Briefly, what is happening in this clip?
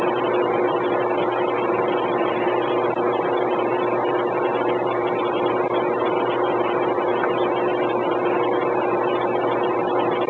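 Steady hum with a couple of even, unchanging tones over a hiss, heard through an outdoor security camera's live audio feed.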